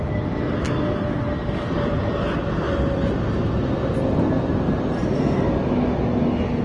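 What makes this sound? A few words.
kitten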